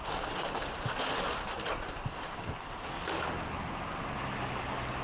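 A few brief scraping noises and a sharper knock about three seconds in, then the steady low hum of a vehicle engine idling.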